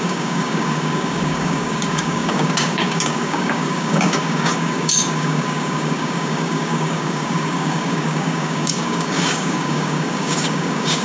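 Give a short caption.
Scattered light metallic clicks and clinks of hand work on a car's front brake caliper and brake line fitting, over a steady background hum.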